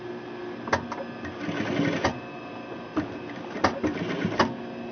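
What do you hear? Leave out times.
Juki industrial single-needle sewing machine stitching an elastic ear loop onto a fabric face mask in short spurts.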